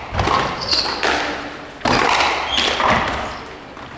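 Squash rally: the ball is struck by rackets and smacks off the court walls, a string of sharp hits about a second apart, with shoes squeaking on the wooden floor.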